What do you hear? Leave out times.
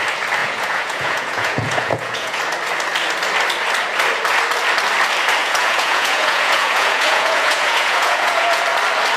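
A large audience applauding steadily throughout.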